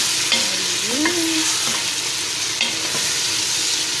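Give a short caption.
Chicken pieces with tomato and green chilli sizzling in oil in a pot, while a wooden spatula stirs and now and then knocks against the pot with sharp clicks.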